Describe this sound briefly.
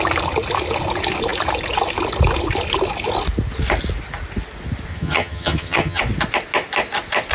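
Knife chopping on a wooden cutting board.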